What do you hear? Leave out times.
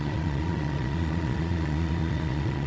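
KiHa 100 series diesel railcar under way, heard from inside the cabin: a steady drone of engine and running noise with a constant faint whine over it.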